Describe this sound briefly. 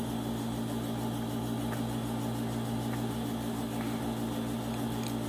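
Steady low electric motor hum.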